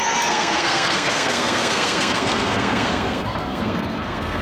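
Formation of military jets passing low overhead: a loud jet roar with a whine that falls in pitch as they go by.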